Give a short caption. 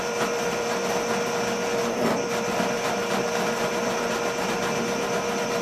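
RIDGID K-50 sectional drain cleaner running steadily, its motor spinning the cable down a clogged floor drain, with a constant hum.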